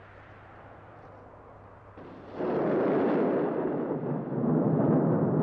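Avalanche of snow and rock rushing down a mountainside. It sets in suddenly over a low hiss about two seconds in as a loud, dense rushing noise, dips briefly, then swells again.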